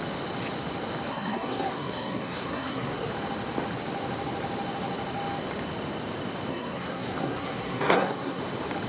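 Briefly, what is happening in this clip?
Night insects trilling steadily, a continuous high-pitched drone with faster, even higher pulsing over it. A few scattered clicks and knocks.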